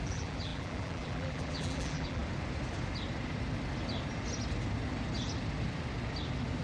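Steady low outdoor rumble of vehicle and traffic noise, with small birds chirping briefly a dozen or so times at irregular moments.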